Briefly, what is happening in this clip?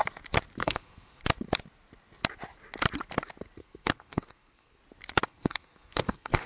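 Handling noise from the camera: irregular sharp knocks and clicks, some in quick pairs.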